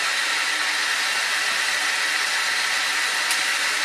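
Electric motor of an indoor shooting range's target carrier, running steadily as it draws the paper target back along its overhead track towards the booth: a constant whine with a hiss.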